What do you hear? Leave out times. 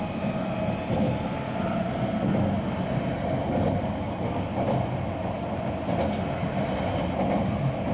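Running noise inside a Keisei new AE-type Skyliner car at speed: a continuous rumble of wheels on rail.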